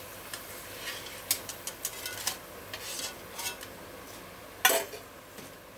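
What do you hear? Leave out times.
Chips deep-frying in hot oil in a steel kadhai, a steady sizzle, with scrapes and clicks of a metal skimmer against the pan as the chips are stirred and lifted out.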